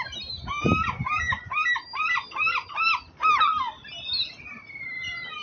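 Gulls calling: a rapid series of about ten loud, arched yelping notes, roughly three a second, followed near the end by one long, thin, steady whistle.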